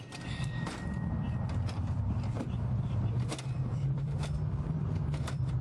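An engine running steadily, its pitch stepping up slightly about four seconds in, with sharp clicks and clinks every second or so over it.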